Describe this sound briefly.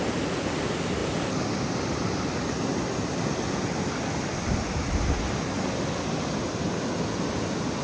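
River water rushing steadily.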